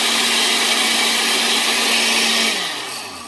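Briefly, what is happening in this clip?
Countertop blender running steadily on a thick mole mix of ancho chiles and water, with a steady motor hum.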